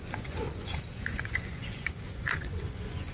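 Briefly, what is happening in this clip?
Small toy dump trucks pushed by hand through wet mud and grit: faint crunching and scraping with a few sharp clicks.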